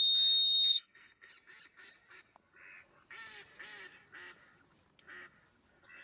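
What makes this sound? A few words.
whistle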